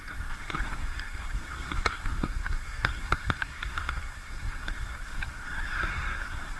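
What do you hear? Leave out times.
Mountain bike riding fast down a rough dirt trail: a steady low rumble of wind on the microphone, with frequent rattles and clunks as the bike goes over bumps.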